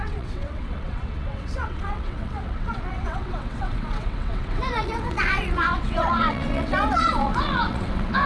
新瓦屋客家文化保存區, Zhubei City - In the small square
In the small square, Traffic sound, sound of the birds, Child, Footsteps
Hsinchu County, Taiwan, 7 May 2017